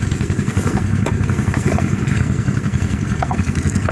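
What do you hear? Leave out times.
Small 5 HP single-cylinder diesel pump-set engine idling steadily while its centrifugal water pump is being re-primed.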